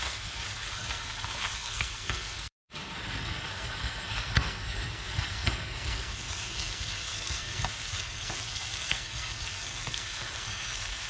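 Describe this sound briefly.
Pork, shrimp, potato and onion sizzling in black bean sauce in a hot pan, stirred with a metal spoon that scrapes and clicks against the pan now and then.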